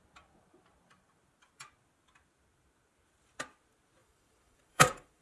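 Metal toy truck parts clicking and tapping against each other as the stake bed is handled and fitted onto the chassis. There are about four separate sharp clicks, and the loudest comes about four and a half seconds in.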